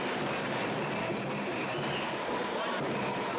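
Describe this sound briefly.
Steady, dense din of a street carnival parade, with crowd noise and a running vehicle engine mixed together.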